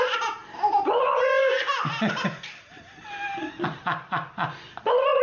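A woman and a baby laughing together, with a run of short, rhythmic laughing bursts about three and a half seconds in.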